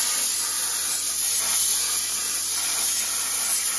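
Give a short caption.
Hypertherm plasma torch on a CNC table cutting 16-gauge stainless sheet: a steady high-pitched hiss with a low hum under it.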